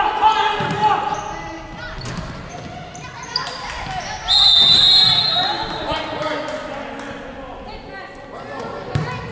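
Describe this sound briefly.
Voices echoing in a school gymnasium during a basketball game, with a basketball bouncing on the hardwood court.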